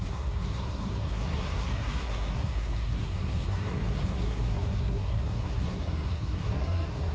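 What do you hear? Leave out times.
Recorded sound of a Saturn V rocket launch played over a show's loudspeakers.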